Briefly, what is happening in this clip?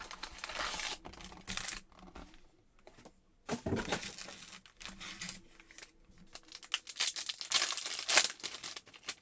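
Cardboard blaster box of Panini Mosaic basketball cards being torn open and its packs ripped, with wrappers crinkling in irregular rasps and sharp clicks.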